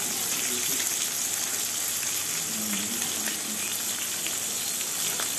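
Pomfret pieces shallow-frying in hot oil in a kadai: a steady sizzle with a few faint crackles.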